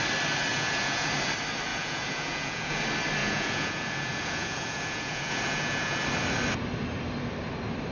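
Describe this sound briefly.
Jet airliner engines: a steady whine with several high tones while an airliner comes in and lands.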